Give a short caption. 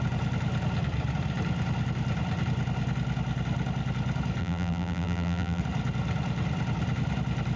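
Yamaha V-Star 1100 Classic's air-cooled V-twin engine idling steadily while its carburettors are being adjusted.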